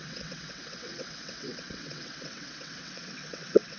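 Underwater sound picked up by a small submerged camera: a steady hiss with faint, scattered knocks and clicks, and one sharp click a little before the end.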